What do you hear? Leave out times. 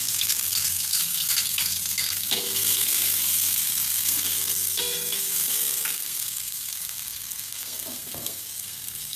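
Sliced shallots frying in hot oil in a wok: a steady sizzle.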